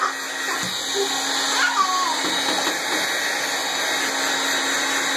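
Hair dryer blowing steadily with a constant motor hum, and a toddler's short high squeals over it near the start and about one and a half seconds in.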